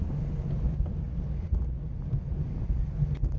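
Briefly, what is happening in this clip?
Wind buffeting the microphone of a camera mounted on a racing bicycle moving at race speed, a steady deep rumble.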